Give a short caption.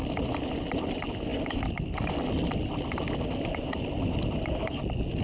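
Specialized Stumpjumper mountain bike descending a rocky dirt trail: a heavy rumble from the mounted camera with constant clatter and rattling as the tyres and frame hit stones and bumps.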